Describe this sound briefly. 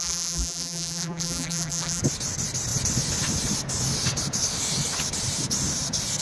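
Aerosol spray-paint can hissing as paint is sprayed onto a wall, in long bursts broken by several brief pauses, over a low rumble.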